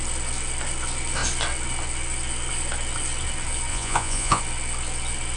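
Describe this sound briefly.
Steady low hum, with a few faint clicks from a puppy chewing a rubber ball.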